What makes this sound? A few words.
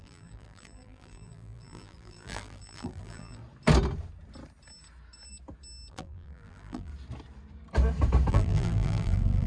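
car engine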